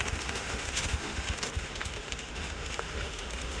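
Off-road electric scooter's tyres rolling down a dry dirt trail, crackling over leaves and loose grit in an irregular patter. A steady low rumble of wind on the microphone runs underneath.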